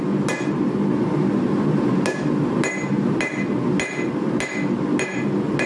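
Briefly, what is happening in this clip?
Hand hammer striking a hot 1095 steel knife blank on an anvil in a fast, steady rhythm of blows, each with a short metallic ring. The hammering is broken by a few brief pauses.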